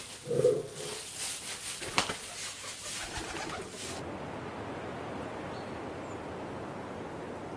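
Straw rustling with soft clicks as a lion walks through hay bedding, a pigeon giving one short coo about half a second in and fluttering up. This cuts off sharply about halfway through, leaving faint steady outdoor background with a couple of tiny bird chirps.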